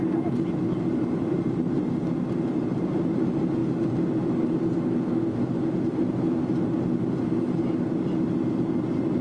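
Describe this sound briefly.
Steady cabin noise of a Boeing 767-400ER in its climb after takeoff: the engines and the airflow over the fuselage make an even, low drone as heard from a window seat over the wing.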